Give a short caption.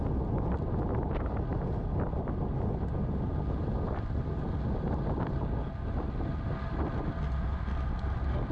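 Wind buffeting the microphone of a camera on a road bike descending at about 40 km/h, mixed with the rumble of the tyres on rough, patched asphalt and frequent small knocks from bumps in the road.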